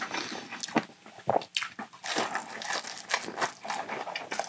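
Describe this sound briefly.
Close-miked chewing and crunching of Korean fried market food and pancakes. Continuous crisp crunches and clicks come thick and fast throughout.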